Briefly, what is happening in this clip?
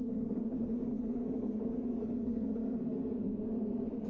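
Tokyo Metro Tozai Line subway train running through the tunnel, its permanent-magnet synchronous traction motors giving a steady two-tone hum over the rumble of the wheels.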